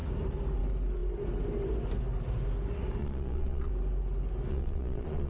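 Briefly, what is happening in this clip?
Semi truck's diesel engine running steadily under way, heard inside the cab: a deep, even rumble with a constant hum over it.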